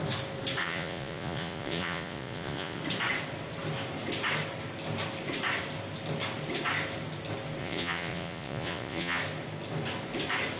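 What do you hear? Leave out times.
Automatic capsule loading machine running.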